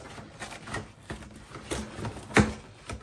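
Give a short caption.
Foil-wrapped ice cream cones and their cardboard box being handled into a plastic freezer drawer among ice cream tubs.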